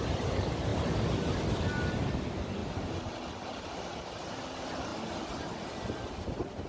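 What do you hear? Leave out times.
Sea surf breaking and washing over a rocky, pebbly shore, with wind buffeting the microphone.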